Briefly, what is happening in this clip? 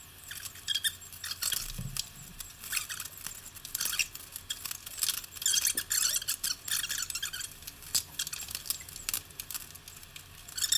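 Sped-up sound of hands-on tiling work: a busy scatter of small clicks, taps and scrapes from ceramic tile, tape and tools being handled.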